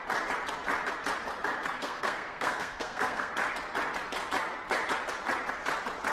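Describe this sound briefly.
A crowd applauding, many hands clapping densely and steadily.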